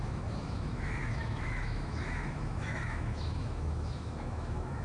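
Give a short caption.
A crow cawing faintly, two runs of about four caws each, over a low steady hum.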